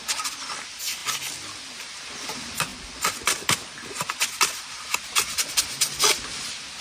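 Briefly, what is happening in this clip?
Steel trowel scraping and tapping wet cement mortar on concrete blocks, in irregular short scrapes and sharp clicks.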